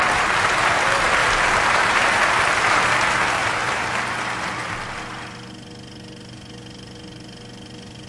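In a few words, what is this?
applause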